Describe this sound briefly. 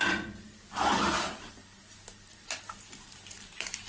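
Metal spoon clinking and scraping against a glass bowl while stirring flour into hot milk.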